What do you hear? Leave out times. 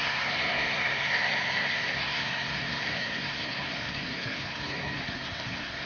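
HO scale model freight train rolling along the track: the wheels of the freight cars and the locomotives' motors give a steady whir.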